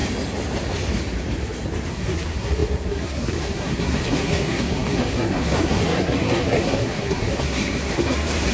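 Freight cars of a passing BNSF freight train (boxcars, covered hoppers and tank cars) rolling by close at hand: a steady, loud rumble and clatter of steel wheels on the rails.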